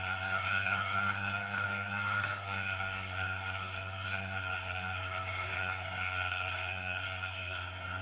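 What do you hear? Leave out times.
Crawler bulldozer's diesel engine running steadily under load, with a steady high whine over the low engine note.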